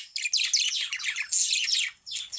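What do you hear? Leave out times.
Budgerigars warbling and chattering: a fast, nearly unbroken stream of high chirps and clicks with only brief pauses.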